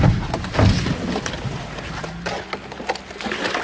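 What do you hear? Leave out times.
A few sharp knocks and clunks from the off-road vehicle.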